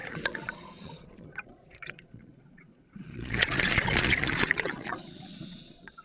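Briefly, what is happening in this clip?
Exhaled bubbles from a scuba regulator, heard underwater.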